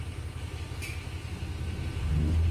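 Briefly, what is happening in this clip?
Diesel engine of an Ibara Railway IRT355 railcar, heard from the cab.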